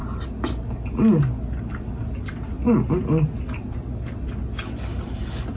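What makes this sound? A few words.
human voice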